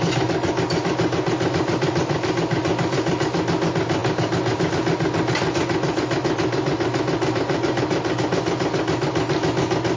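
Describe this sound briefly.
CNY E960 computerized embroidery machine stitching a design: the needle runs in a fast, steady rhythm while the embroidery hoop shifts the fabric, with a few sharp clicks along the way.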